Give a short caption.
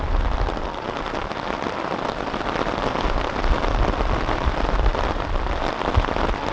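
Steady rain falling, an even hiss throughout, with intermittent low rumbles underneath.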